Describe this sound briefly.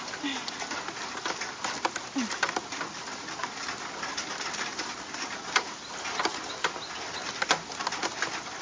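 Light rain hissing steadily with many scattered sharp ticks of drops, and a bird calling faintly a few times.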